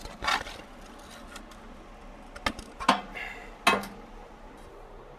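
A scraper drawn across a ballistic clay backing block in about five short scraping strokes. The clay is being scraped level before the back-face deformation craters are measured.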